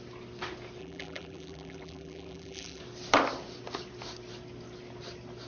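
A steady low electrical hum, with a few light clicks and one sharper knock about three seconds in.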